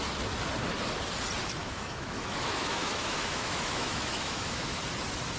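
Ocean swell surging and breaking against a rock ledge: a steady wash of surf that swells about two and a half seconds in.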